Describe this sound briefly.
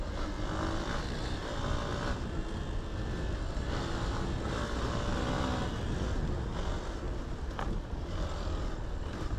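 Motorcycle engine running under way, with heavy wind rumble on a helmet-mounted microphone.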